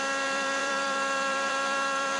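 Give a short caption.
DeWalt router spindle on a WorkBee CNC machine running at its lowest speed, about 16,000 rpm, while milling 3 mm mild steel: a steady whine at an unchanging pitch.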